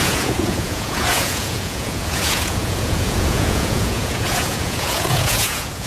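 Loud hissing noise with no tune or voice, swelling several times into brighter whooshes.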